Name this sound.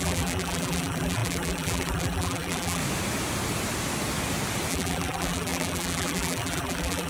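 thunderstorm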